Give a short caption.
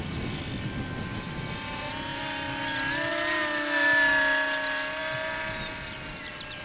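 Twin brushless electric motors and propellers of a T-1 Ranger RC flying wing whining in flight, heard from the ground.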